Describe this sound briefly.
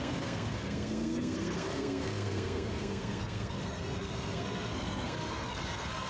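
Diesel dump truck engine pulling hard as the truck accelerates.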